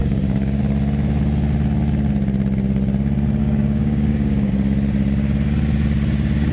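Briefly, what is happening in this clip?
1973 Honda CB500 Four's air-cooled inline-four engine idling through a Delkevic 4-into-1 exhaust.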